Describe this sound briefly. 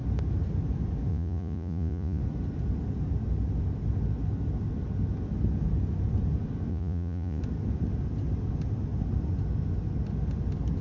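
Airbus A380 cabin noise heard from a seat over the wing on final approach: a steady low rumble of airflow and engines.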